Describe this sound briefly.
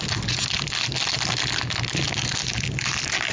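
Foil wrapper of a hockey card pack being torn open and crinkled.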